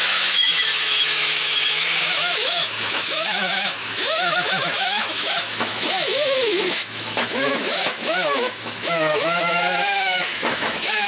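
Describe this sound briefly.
Pneumatic die grinder running with a steady whine and air hiss.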